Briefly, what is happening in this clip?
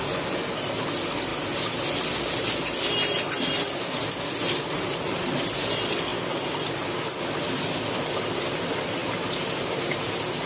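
Peeled potatoes frying in hot oil in a kadhai: a steady sizzle with fine crackles and spatters as more pieces are dropped in.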